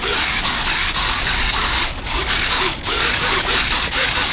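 Servos driving the flaps of a large RC Boeing 777-9X model airliner, a whirring, rubbing mechanical sound in stretches of about a second with short pauses between, over a steady low rumble.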